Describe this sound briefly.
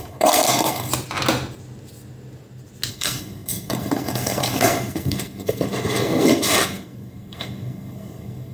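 Clear plastic takeaway salad-bowl lids being pulled off and set down, and paper food-box flaps being opened. It comes as a series of rustling, clattering handling bursts with short pauses between them.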